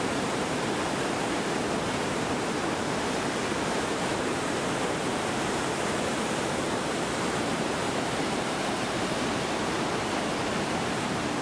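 Large waterfall pouring over rock: a steady, loud rush of falling and churning whitewater.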